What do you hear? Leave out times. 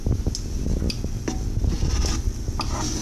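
Slotted wooden spatula stirring and scraping scrambled eggs in a nonstick frying pan, with scattered sharp clicks and taps of the wood on the pan over a faint sizzle of the still-runny eggs.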